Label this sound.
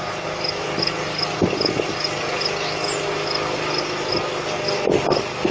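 insect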